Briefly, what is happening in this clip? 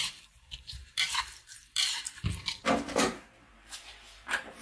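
Food-prep handling: a run of short rustles, rasps and clicks as seasonings are spooned and squeezed from a tube into a glass mixing bowl.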